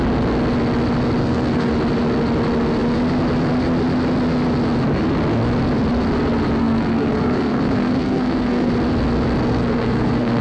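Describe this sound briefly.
Brushless motors and propellers of a 250-size FPV racing quadcopter, heard through its onboard camera's microphone: a loud, steady buzzing whine whose pitch dips and recovers slightly with throttle changes.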